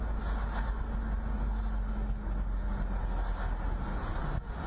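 Steady engine and road noise of a moving car heard from inside its cabin, a deep rumble with tyre noise on wet asphalt.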